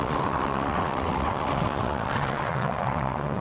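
Steady rushing outdoor noise of road traffic and wind on the microphone, with no distinct single event; the far-off freight train itself is too distant to stand out.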